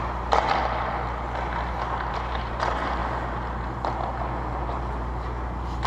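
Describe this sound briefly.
Hockey skate blades scraping and carving on rink ice in repeated swishes, with sharp clacks of sticks and pucks, over a steady low hum.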